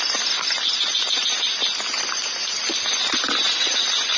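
A knife slicing eggplant against a plastic plate, giving a few light clicks and taps, over a steady outdoor hiss of night insects and light rain.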